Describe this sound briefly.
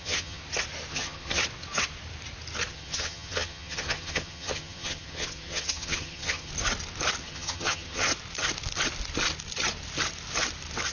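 A knife blade scraping over a pig's head on a wooden chopping block in steady, rhythmic strokes.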